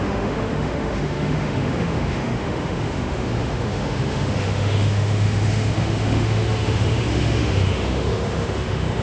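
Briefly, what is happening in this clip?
Steady motor-vehicle noise: an engine running with a low hum amid road traffic.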